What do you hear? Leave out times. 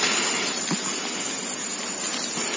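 Steady high-pitched chirring of insects.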